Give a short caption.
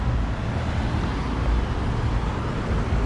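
City street traffic: cars driving through an intersection, a steady rumble of engines and tyres with no single standout event.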